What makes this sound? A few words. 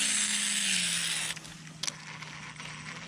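fishing reel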